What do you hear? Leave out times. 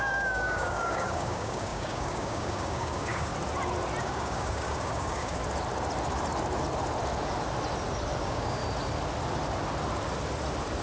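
Meadow nature ambience: a steady soft outdoor hiss.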